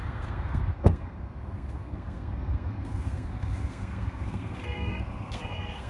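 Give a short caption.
Steady low vehicle rumble.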